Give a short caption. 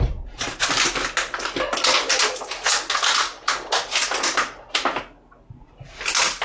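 Food packaging crinkling and rustling as frankfurter sausages are unwrapped by hand, in three long spells of dense crackling with short pauses between, after a few separate clicks.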